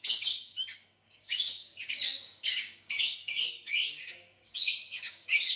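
Young sooty-headed bulbuls (kutilang), about five weeks old, calling over and over with short, harsh, rasping calls, about two a second.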